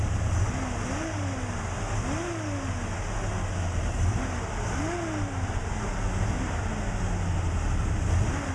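350 cubic-inch Chevy small-block V8 running and revved several times. Each rev rises quickly in pitch and sinks back slowly to idle.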